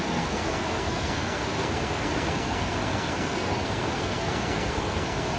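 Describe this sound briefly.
Small rainforest creek cascading over boulders: a steady, even rush of water.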